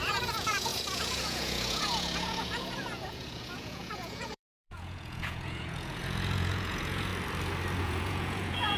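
Busy street sound: people's voices chattering over the low hum of vehicle engines on the road. The sound cuts out completely for a moment about halfway.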